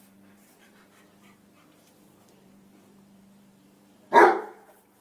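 A hound gives one loud bark about four seconds in, lasting about half a second.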